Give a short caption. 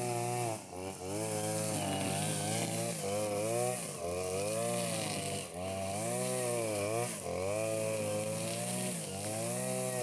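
Blade Alpin 520 two-stroke petrol brush cutter with 2.7 mm nylon trimmer line cutting grass.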